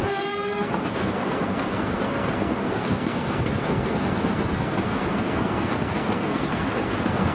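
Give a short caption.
Fiat Littorina double-engined diesel railcar running along the line, heard from inside the cab as a loud, steady mix of engine and wheel noise.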